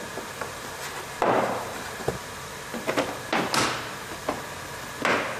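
Louvered plastic air vent being pushed and snapped into its opening in the back wall of a pickup cab: a few sharp plastic knocks and clicks with small ticks between, the sharpest about three and a half seconds in.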